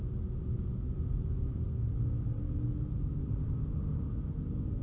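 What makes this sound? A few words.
rumble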